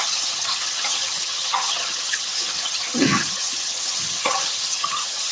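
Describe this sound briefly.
Sliced duck meat sizzling in a frying pan: a steady high hiss, with scattered soft clicks and short eating sounds over it.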